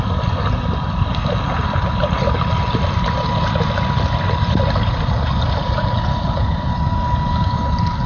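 1:6 scale RC Riva Aquarama model runabout running on its brushed electric motors: a steady high motor whine with the hiss of the hull through the water, over a low rumble. A single sharp click about four and a half seconds in.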